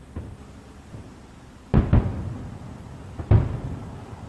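Aerial firework shells bursting at a distance: a faint thump, then a loud double bang about two seconds in and another single bang about a second and a half later, each trailing off in a rumbling echo.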